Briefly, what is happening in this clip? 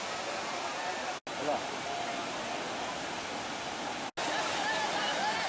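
White water rushing steadily over and between rock channels of a waterfall.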